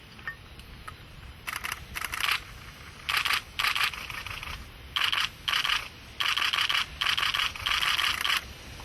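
Camera shutters firing in continuous-shooting bursts: about ten short runs of rapid clicks, mostly in pairs, starting about two seconds in and stopping shortly before the end.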